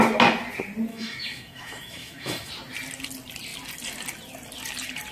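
Water being poured from a glass jug onto chopped vegetables in a pressure cooker, with two sharp knocks near the start.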